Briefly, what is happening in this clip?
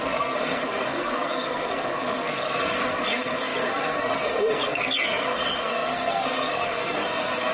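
Wild birds calling over a steady hiss.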